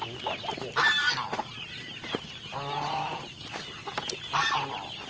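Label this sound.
chickens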